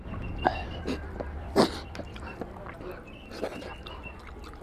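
Close-miked eating sounds of a man chewing mutton head curry eaten by hand, with wet lip smacks and a few sharp clicks, the loudest about two seconds in.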